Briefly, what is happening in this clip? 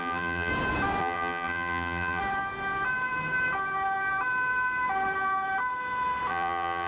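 Fire engines' two-tone sirens (German Martinshorn) sounding continuously, the tones stepping back and forth between a high and a low pitch, over the noise of passing road traffic.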